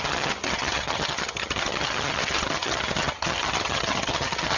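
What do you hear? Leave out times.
Long strings of firecrackers exploding at close range.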